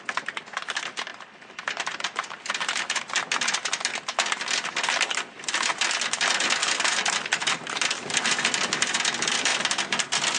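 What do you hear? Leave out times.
Hail and rain pelting a window pane and the ground outside.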